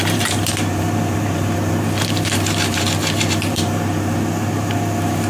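Pizza cutter wheel rolling through an uncooked shortcrust pastry roll onto baking paper: a few light clicks and faint scraping, over a steady low hum.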